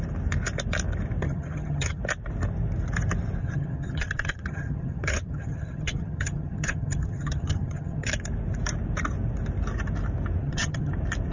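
Clear plastic blister packaging used as a homemade pop-it fidget, its bubbles pressed in and crinkled by fingers: irregular sharp crackly clicks, a few a second. Under them is a steady low rumble of car-cabin noise.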